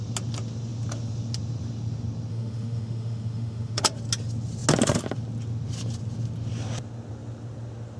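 Scattered metallic clicks and clinks from hands refitting a transmission oil cooler hose and metal line, with a louder cluster about four and a half seconds in, over a steady low hum.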